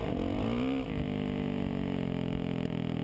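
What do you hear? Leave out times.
Yamaha YZ450F dirt bike's four-stroke single-cylinder engine running as the bike is ridden, heard from a helmet-mounted camera.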